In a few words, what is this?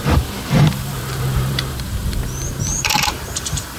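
camera shutter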